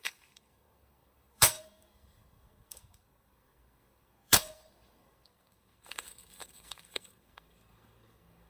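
Two shots from a Snow Wolf M24 spring-powered bolt-action airsoft sniper rifle into raw pork leg, about three seconds apart. Each is a sharp crack followed by a short ringing tone. Near the end comes a quick run of lighter clicks.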